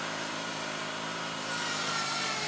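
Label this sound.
tractor engine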